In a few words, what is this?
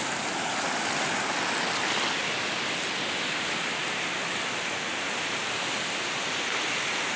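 sea waves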